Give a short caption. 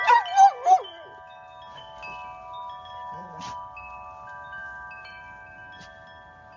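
Metal-tube wind chime struck by dogs bumping into it: a few single strikes.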